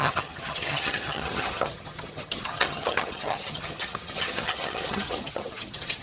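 Four-week-old bullmastiff puppies scuffling and scratching in wood-shaving bedding while mouthing a plush toy: a run of short rustles, clicks and scuffs, with brief puppy noises.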